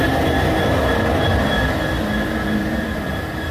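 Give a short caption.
GB Railfreight Class 66 diesel-electric locomotive, with its two-stroke V12 engine, passing close by.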